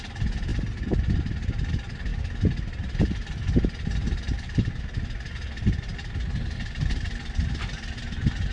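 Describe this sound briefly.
Sailboat's engine running steadily while motoring, a constant drone, with gusty wind rumbling on the microphone.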